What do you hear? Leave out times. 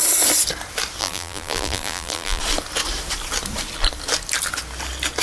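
Close-up mouth sounds of two people biting and chewing sliced pork belly and green onion salad: wet, crunchy chewing with many small clicks.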